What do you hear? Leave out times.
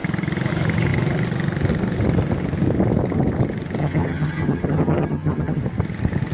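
Small motorcycle engine running steadily while riding along, heard from on the moving bike.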